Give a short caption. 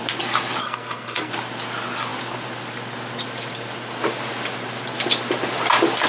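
Close-miked chewing and mouth sounds, with scattered sharp clicks, over a steady low hum.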